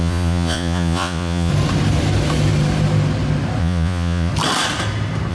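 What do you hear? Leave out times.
A steady low rumble runs throughout, with scattered sharp clicks and knocks.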